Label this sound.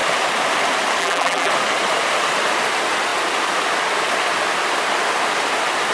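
rushing water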